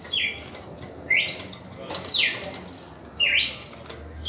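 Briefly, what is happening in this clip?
Red-crested cardinals calling in a cage.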